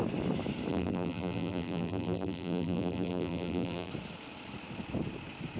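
Diesel engine of a Dongfeng garbage compactor truck running as the truck drives slowly, with wind buffeting the microphone in uneven gusts.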